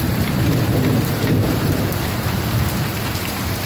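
Rain falling hard and steadily, with a low rumble of thunder through roughly the first two seconds, loudest around one and a half seconds in.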